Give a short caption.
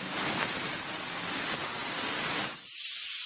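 A steady rushing hiss like spray or wind noise.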